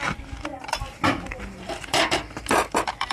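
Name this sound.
dishes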